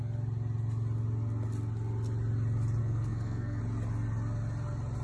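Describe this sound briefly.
An engine running steadily at one constant speed, giving an even low hum.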